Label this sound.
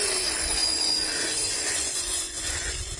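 ducted fan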